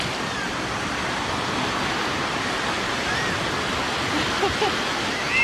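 Heavy sea surf breaking and washing on the shore: a steady, loud rush of waves, rough and strong as the evening sea rises.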